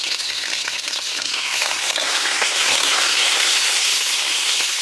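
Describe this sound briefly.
Beef brisket searing in hot fat in a cast-iron Dutch oven: a steady sizzle, with a wooden spatula shifting and scraping the meat in the pot.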